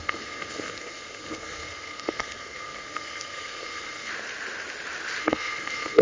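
Rain falling on woodland foliage: a steady patter with scattered small drips. Two sharp knocks come about five and a half and six seconds in; the second is the loudest sound.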